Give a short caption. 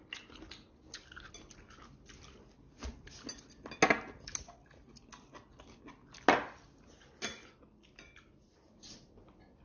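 Metal chopsticks and a spoon clicking and scraping against ceramic bowls and plates at a meal, with chewing. The clicks are scattered and irregular, a handful of them louder clinks.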